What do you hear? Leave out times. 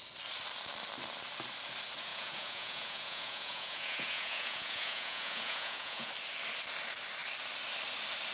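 Chicken pieces sizzling in hot oil in a nonstick wok with garlic and onion.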